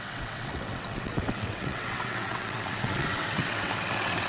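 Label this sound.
jet aircraft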